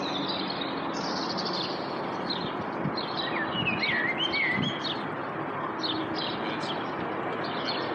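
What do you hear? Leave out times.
Small birds chirping and singing: many short chirps and whistled notes, over a faint steady background noise.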